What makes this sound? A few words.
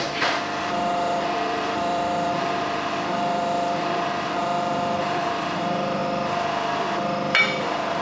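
hammer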